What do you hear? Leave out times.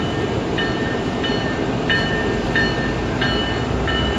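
Tri-Rail commuter train approaching from a distance: a steady low rumble.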